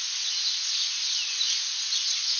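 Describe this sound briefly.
Birds chirping steadily, many short high calls.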